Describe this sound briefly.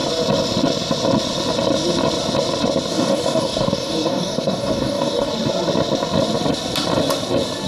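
Hands rubbing and squeezing a forearm, wrist and hand during a massage, over a steady mechanical hum.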